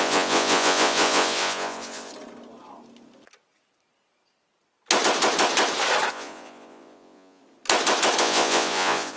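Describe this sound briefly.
Browning 1919A4 machine gun firing surplus 8mm Mauser ammunition in rapid bursts, the shots driven by a hand-cranked crankfire device.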